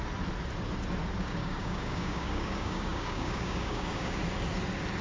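Steady noise of a vehicle on the move: engine and road noise with a constant low hum.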